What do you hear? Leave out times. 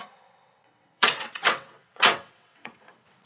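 Shaving things being handled on a metal tray: small jars, lids and a metal bowl clicking and clinking.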